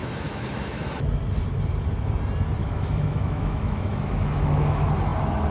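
A vehicle's engine running with the hood open, cut off about half a second in by a low rumble of engine and road noise heard from inside the cab of a moving vehicle.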